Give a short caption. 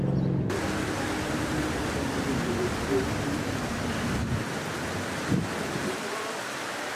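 Heavy rain pouring onto paved ground, a steady dense hiss with no let-up.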